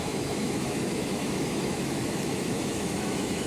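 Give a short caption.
Steady jet engine and airflow roar heard inside the cabin of a Boeing 767-300ER descending on approach to land, even and unchanging.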